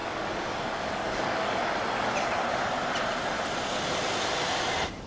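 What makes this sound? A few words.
car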